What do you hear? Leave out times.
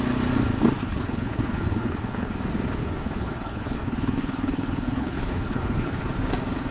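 Adventure motorcycle's engine running on a rough dirt track, its note swelling and easing with the throttle over a steady rush of wind and road noise.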